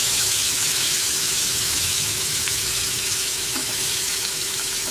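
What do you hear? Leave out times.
Flour-coated tofu cubes deep-frying in hot oil: a steady sizzle as a wooden spatula stirs them.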